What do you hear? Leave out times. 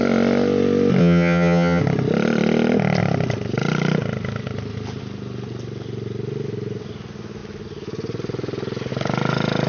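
Small minibike engine revving up and down as it is ridden, its pitch rising and falling in repeated glides.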